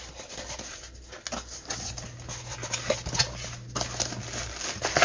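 Hands opening a small cardboard box, folding back its flaps and handling the tissue paper packed inside: a run of light scrapes, taps and crinkles.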